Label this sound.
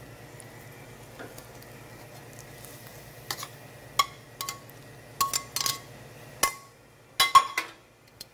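pan and plate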